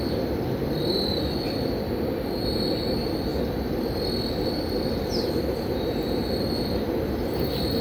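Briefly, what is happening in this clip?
Insects chirping.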